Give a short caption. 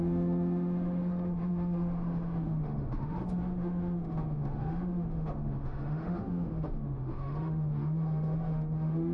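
Škoda Favorit rally car's four-cylinder engine heard from inside the cabin on a stage run, held at high revs and sweeping up through several hard accelerations with drops at the gear changes, easing briefly in between.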